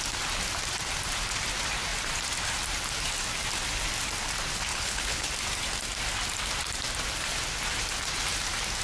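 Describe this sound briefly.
Steady rain, a dense even hiss of falling water peppered with many small drop ticks.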